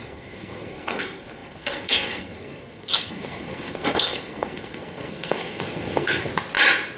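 Metal spoons clinking and scraping against plates as rice and stew are served. The clinks are scattered, with two sharp ones near the end the loudest.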